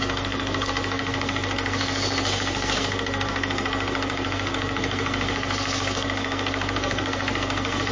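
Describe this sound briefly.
Movie projector running.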